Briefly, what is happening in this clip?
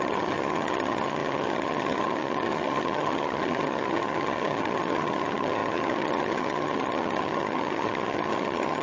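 Film projector running with a steady mechanical clatter and hum, its motor and film transport going continuously while the silent home movie plays.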